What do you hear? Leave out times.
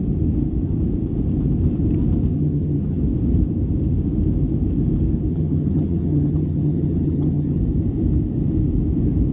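Jet airliner's engines and rolling rumble heard from inside the passenger cabin during the takeoff run: a loud, steady, deep rumble.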